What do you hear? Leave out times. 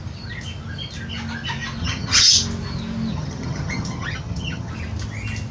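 Cockatiel chirping and calling in short, sharp high notes, spaced irregularly, with a few louder calls among softer ones.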